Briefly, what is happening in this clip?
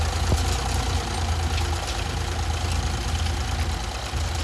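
Vintage tractor's engine running steadily under load as it pulls a mounted plough through stubble.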